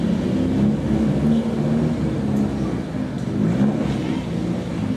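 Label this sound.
car engine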